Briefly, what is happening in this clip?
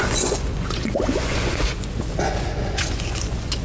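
Handling noises as a walleye is held up and lowered back into an ice-fishing hole.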